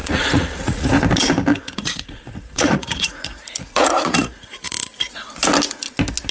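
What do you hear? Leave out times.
Close-miked eating sounds: wet chewing and repeated mouth clicks, with light clinks of glass.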